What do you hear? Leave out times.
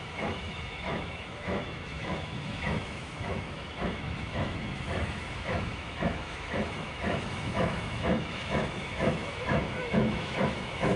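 Steam locomotive hissing steam steadily.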